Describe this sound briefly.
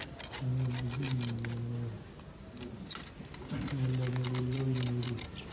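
Light crackling and rustling as a cat and her kitten scuffle over dry leaves and stony ground.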